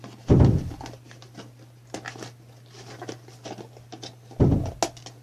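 Toy packaging of cardboard and plastic being handled and cut open, with small crinkles, tears and clicks throughout. Two dull, heavy thumps, about half a second in and again near the end, are the loudest sounds.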